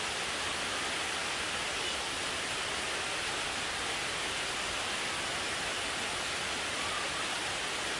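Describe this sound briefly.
Waterfall cascading over low tiered rock steps into a pool: a steady, even rush of water.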